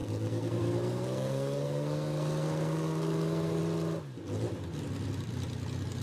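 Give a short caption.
The 1972 BRM P180's 3.0-litre 60-degree V12 running with the car standing still.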